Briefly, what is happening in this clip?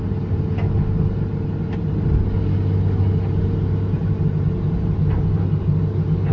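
John Deere 200LC (Hitachi EX200) excavator's diesel engine running steadily under load as the hydraulics work the boom and bucket, heard from the cab. Scattered knocks and clanks as the bucket works in the mud.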